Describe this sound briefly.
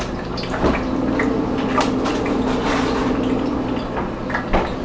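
Frozen burritos deep-frying in hot peanut oil.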